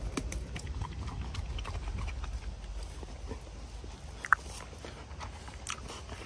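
A pit bull chewing and tearing at blueberry plants: faint, scattered crunching clicks over a low rumble, with one sharper click about four and a half seconds in.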